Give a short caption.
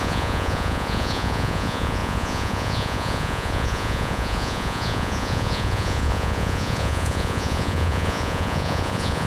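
Outdoor railway-station ambience: a steady low rumble with scattered faint bird chirps.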